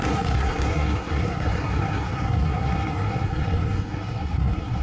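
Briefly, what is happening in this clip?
Swaraj 843 XM tractor's three-cylinder diesel engine running steadily, in several cuts.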